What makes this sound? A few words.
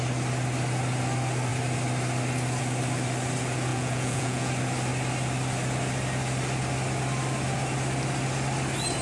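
air horn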